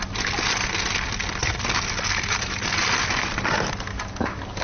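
Plastic mushroom grow bag crinkling and crackling as it is gripped and shifted on newspaper, in irregular bursts of rustling with small clicks.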